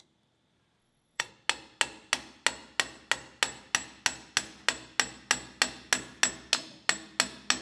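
A hammer tapping steadily on a metal shaft of an IBM Selectric III typewriter, about three sharp blows a second with a brief ring after each, starting about one and a half seconds in. The shaft is pressed together and is being knocked apart.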